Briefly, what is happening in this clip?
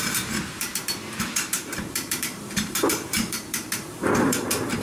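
Hand chain hoist being worked to lift the head off a steam engine's intermediate pressure cylinder: a long run of rapid ratchet clicks and chain rattle.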